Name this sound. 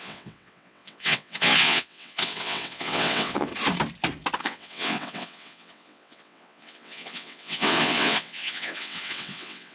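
plastic wrapping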